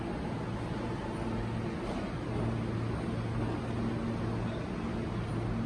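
Subway train running through an underground station: a loud, steady rumble with a low hum that comes and goes.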